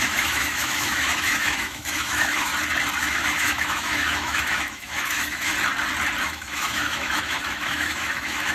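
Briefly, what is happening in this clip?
Tap water running into a plastic bowl while hands scrub clams in a plastic basket, the shells knocking and clicking against each other.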